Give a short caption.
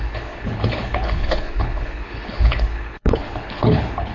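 Hands kneading soft, oiled yeast dough in a glass bowl: quiet squishing and pressing of the dough.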